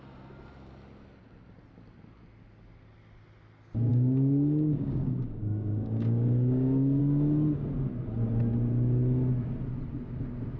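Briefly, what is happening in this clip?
Supercharged 1.6-litre four-cylinder of a MINI Cooper JCW GP (R53).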